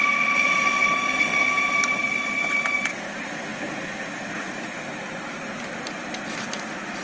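Steady high electric train whine in two tones that cuts off suddenly about three seconds in, leaving a steady hum.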